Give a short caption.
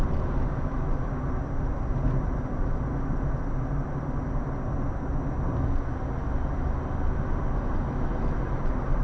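Road and engine noise inside a moving car, picked up by a dashcam: a steady low rumble of tyres and engine that grows gradually louder as the car speeds up onto the motorway.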